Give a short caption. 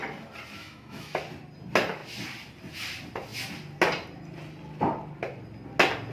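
Metal clanking and knocking from a scrapped welding machine's transformer being broken apart by hand to strip out its copper windings: about a dozen sharp strikes at irregular intervals, some with a short metallic ring.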